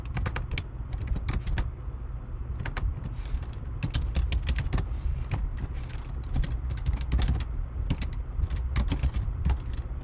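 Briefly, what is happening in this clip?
Typing on a computer keyboard: irregular runs of key clicks over a low steady hum.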